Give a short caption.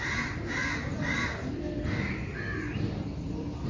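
Birds chirping and calling.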